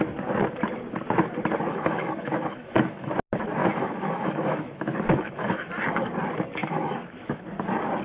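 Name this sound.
sewer camera cable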